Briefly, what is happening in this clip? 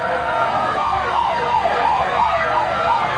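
Several fire engine sirens sounding at once, overlapping slow rises and falls in pitch mixed with faster warbling.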